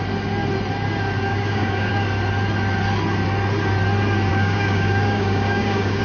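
Road milling machine running steadily: a low diesel engine drone with a steady whine over it.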